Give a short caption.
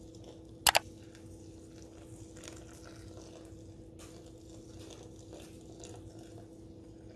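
Water poured slowly in a thin stream from a glass measuring cup onto coffee grounds, a faint trickle under a steady hum.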